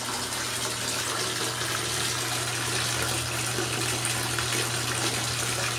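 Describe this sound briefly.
Superior Pump 91014 1/4 HP submersible thermoplastic utility pump running in shallow bathtub water: a steady low motor hum under continuous rushing, churning water.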